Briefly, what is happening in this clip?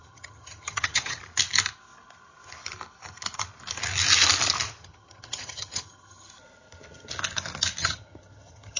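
Hard plastic toy garage playset being handled: plastic parts clicking, knocking and snapping.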